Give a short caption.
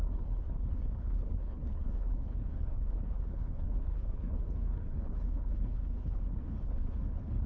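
Volvo 740 GL driving at a steady pace: an even, low drone of engine and road noise with no changes in pitch or level.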